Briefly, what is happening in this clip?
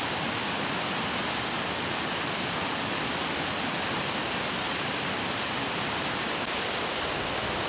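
Muradiye Waterfall, about 20 m high, in full spring flow after heavy winter snow: a steady, loud rush of falling water.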